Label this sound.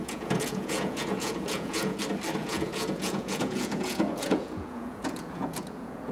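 ratchet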